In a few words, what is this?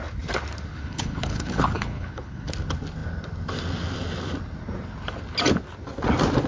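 motorcycle starter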